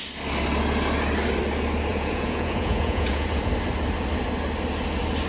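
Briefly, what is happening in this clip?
Diesel transit bus engine running with a steady low drone, with short sharp hisses of air brakes.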